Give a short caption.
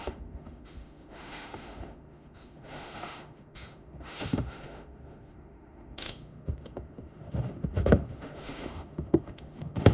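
Cardboard and plastic toy packaging being handled: a printed box sleeve slid off, the box opened and a die-cast toy car taken out of its clear plastic tray. It is a run of separate scrapes, rubs, taps and crinkles.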